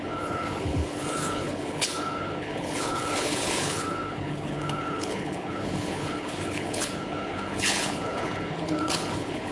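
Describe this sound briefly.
Masking tape being pulled off the roll in several short rips and pressed onto a car's plastic bumper.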